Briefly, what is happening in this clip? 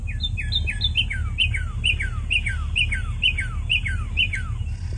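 A songbird singing three runs of clear whistled notes, each note sliding down in pitch, about ten notes a run.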